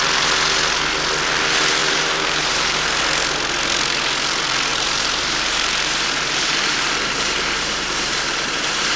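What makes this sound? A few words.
aircraft engine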